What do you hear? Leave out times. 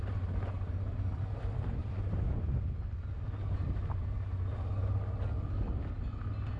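Honda Transalp XL600V's V-twin engine running steadily under way, with wind buffeting the microphone and scattered clicks and knocks throughout.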